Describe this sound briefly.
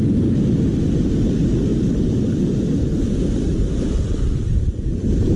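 Loud, steady low rumble of breaking surf and wind buffeting the camera microphone, with little in the upper range.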